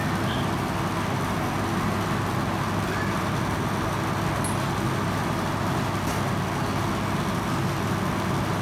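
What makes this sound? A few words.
background hum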